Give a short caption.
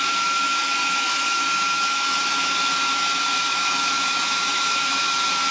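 Food processor motor running steadily with a constant whine, chopping ham and cheese into a dry crumb.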